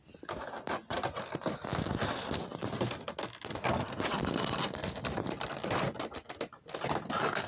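Clear plastic packaging crinkling and crackling in quick irregular bursts as it is handled and pulled off a boxed action figure, with a brief pause near the end.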